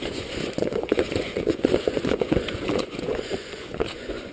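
Footsteps crunching through dry grass and fallen leaves, an irregular run of short rustling crackles.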